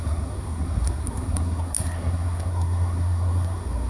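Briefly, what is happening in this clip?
Ballpoint pen drawing on paper: faint scratching and ticking of the pen tip.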